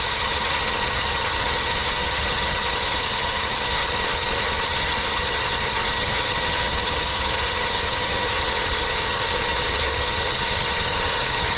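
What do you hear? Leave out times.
Electric motors and propellers of a small RC aircraft in hover, heard through its onboard camera.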